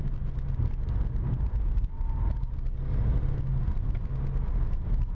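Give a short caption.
VW Polo engine heard from inside the cabin during a hard track lap, its revs holding and shifting through the gears.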